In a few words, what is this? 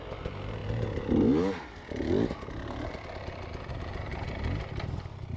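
motorcycle engine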